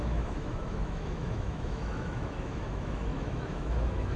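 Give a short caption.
Steady background noise with a low rumble and indistinct voices.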